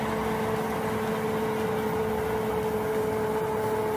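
Crawler bulldozer's diesel engine running steadily as the dozer pushes earth with its blade, with a constant droning note.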